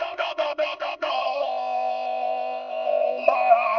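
A man's voice shouting a goal call: rapid repeated 'go' syllables for about a second, then two long held cries, each falling in pitch.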